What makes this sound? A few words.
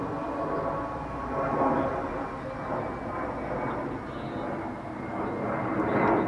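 engine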